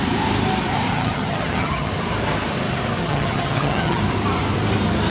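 Small ride cars on the Autopia track running their engines in a steady, continuous drone as they drive along the guide rail, with faint voices over it.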